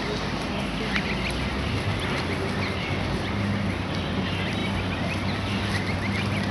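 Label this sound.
gosling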